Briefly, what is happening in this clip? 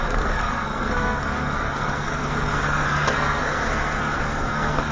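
Steady cabin noise from a car driving in rain, heard through a dashcam's microphone: a low engine hum under an even hiss of tyres on the wet road.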